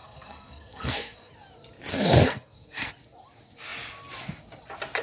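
Hunting dogs sniffing hard into a rubble pile after a rat: several short blasts of breath, the loudest about two seconds in, with a few small clicks of shifted stones near the end. Insects trill steadily underneath.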